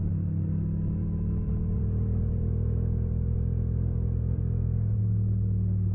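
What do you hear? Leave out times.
Motorcycle engine running as the bike is ridden, recorded raw with no wind noise; its pitch steps and glides a few times with throttle and gear changes.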